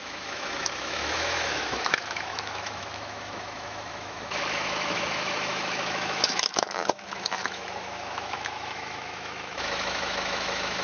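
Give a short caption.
A car's engine idling while its tyre rolls over small plastic toy vehicles one after another.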